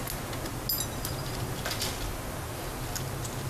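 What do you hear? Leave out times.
Scattered light clicks and clinks of small dishes and a glass being handled on a kitchen counter, with a few sharper knocks, over a steady low hum.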